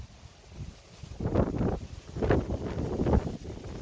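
Wind buffeting the microphone: light at first down among the saltbush at ground level, then gusting in irregular rushes from about one and a half seconds in.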